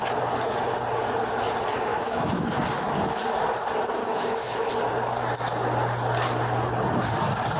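Cricket chirping steadily, nearly three short high chirps a second, over a low steady hum.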